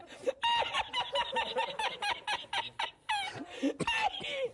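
A man laughing in a high, squeaky cackle. It is a fast run of short repeated squeals, about five a second, then a few longer ones that die away near the end.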